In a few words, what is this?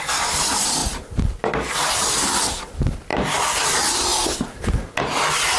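hand plane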